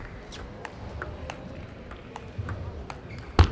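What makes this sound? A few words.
table tennis ball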